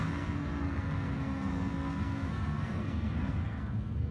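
Drag race car engines running at the starting line: held at steady high revs for about two and a half seconds, then dropping and blipping up and down.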